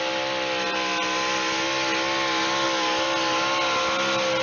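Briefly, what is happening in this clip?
Modified pulling tractor's engine run up to full power as it launches and held there, strained and steady, while it drags the weight sled.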